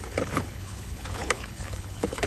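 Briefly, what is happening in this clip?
Busy warehouse-store ambience: a steady low hum under scattered knocks and clatter.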